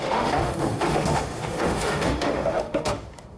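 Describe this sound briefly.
Hard plastic playset parts being handled: a few light clicks and knocks.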